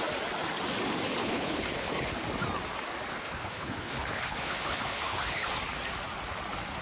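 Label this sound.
sea waves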